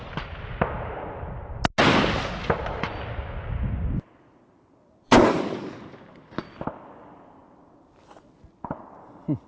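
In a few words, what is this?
rifle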